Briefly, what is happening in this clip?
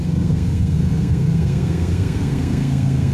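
Steady engine and road noise of a car driving slowly in traffic on wet streets, heard from inside the cabin as a continuous low rumble.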